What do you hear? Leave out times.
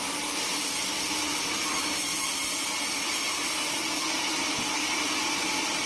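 Band sawmill running and cutting through a teak log: a steady, dense whine and hiss of the blade in the wood, with the machine's drive running underneath.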